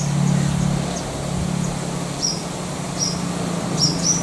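Diesel locomotive approaching at a distance, its engine a steady low drone that is loudest in the first second and then eases a little. A few short high chirps sound over it.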